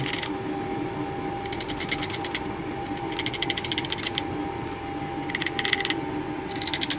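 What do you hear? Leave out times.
Small metal lathe being set up by hand: several short runs of rapid clicking as the four-jaw chuck holding a scooter variator pulley is turned and its jaws adjusted with the chuck key, while a dial indicator checks the pulley for runout. A steady hum sits underneath.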